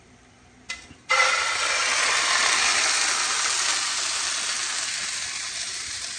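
Crepe batter poured into a hot frying pan, sizzling: a sudden hiss about a second in that slowly fades as the pan is swirled to spread the batter thin. A short knock just before the sizzle starts.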